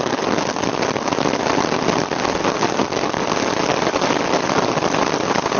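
Steady rain falling, a dense patter of many small drops at an even level.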